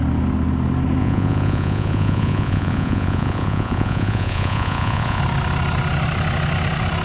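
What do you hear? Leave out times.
Sherco trials motorbike's engine running steadily at a fast even beat.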